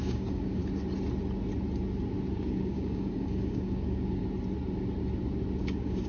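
Steady low hum and rumble of a running car heard from inside its cabin, with one faint click about five and a half seconds in.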